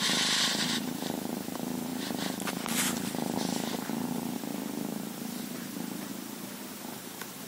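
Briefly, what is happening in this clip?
Bengal kitten purring steadily and softly as it is stroked, an even pulsing rumble throughout.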